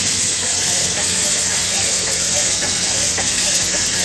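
Airless spray gun fitted with a larger tip spraying wall putty onto a wall: a steady, loud hiss from the tip that starts abruptly as the trigger is pulled.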